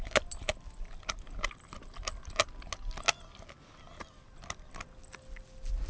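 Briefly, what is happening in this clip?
Doberman chewing a raw frozen pig's foot.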